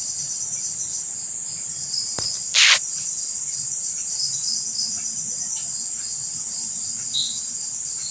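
Crickets chirping steadily in the background, a continuous high-pitched pulsing trill. A brief loud noise cuts in about two and a half seconds in.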